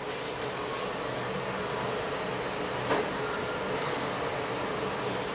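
A steady fan-like whoosh with a faint low hum, and one short click about three seconds in.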